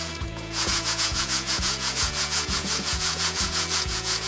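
Crushed-stone powder being shaken back and forth in a round wire-mesh sieve: a rhythmic hiss of grit sliding over the mesh, several strokes a second in an even rhythm.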